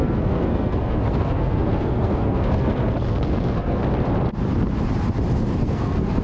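Steady low rumble of road and wind noise inside a moving car.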